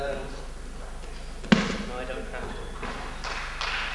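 One sharp thud about two seconds in: an aikido partner thrown and landing on the mat. A man's voice talks before and after it.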